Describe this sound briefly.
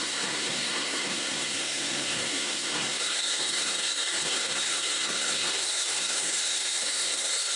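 Oil filter production-line machinery running steadily, with a constant hiss over a machine hum.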